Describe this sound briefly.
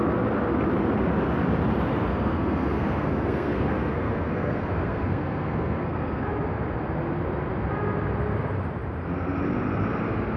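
Steady city road traffic with city buses running past.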